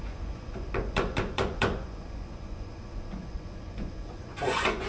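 A quick run of about five sharp clicks about a second in, from a clamp being tightened to hold a spirit level onto a wooden worktop as a straight edge, then a short scrape near the end.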